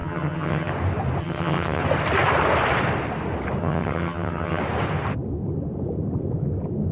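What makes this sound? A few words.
ocean waves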